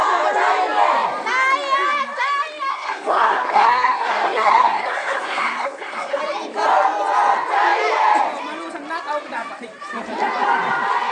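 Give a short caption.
A marching crowd of protesters, many of them women, shouting slogans together in loud, repeated bursts of many voices.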